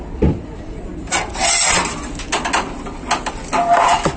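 Rustling, scraping and sharp clicks around a wire-mesh pigeon cage, the loudest a noisy rustle about two seconds in and a cluster of knocks near the end, with a short pigeon coo just before the end.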